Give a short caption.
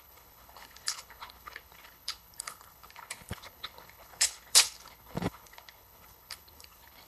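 Close-up chewing of a big mouthful of spicy black bean noodles, with irregular mouth clicks and smacks.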